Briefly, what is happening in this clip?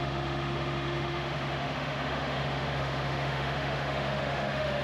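Kubota excavator's diesel engine running steadily while the machine works, with a level engine hum and no change in speed.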